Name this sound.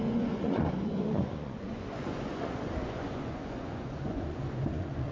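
outboard motor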